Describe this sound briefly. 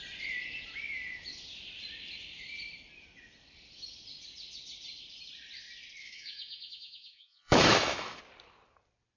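Woodland songbirds singing, with fast trills and chirps.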